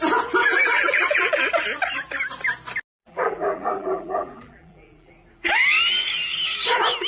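A dog barking and yelping in short runs, with a rising, wavering whine near the end.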